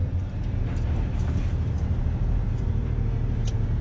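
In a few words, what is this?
wheel loader engine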